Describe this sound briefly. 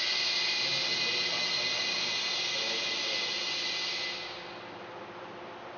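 Loud steady hiss of compressed air, with a whistling tone in it, from the pneumatic debris cannon's air system.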